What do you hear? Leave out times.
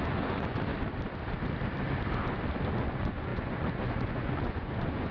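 Steady wind rush over the microphone of a Suzuki SV650 motorcycle riding at road speed, with its V-twin engine running underneath.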